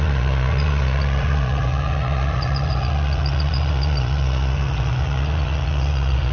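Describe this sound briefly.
Kubota MU4501 tractor's four-cylinder diesel engine running steadily under load while it drives a 7-foot Ambica rotavator through the soil.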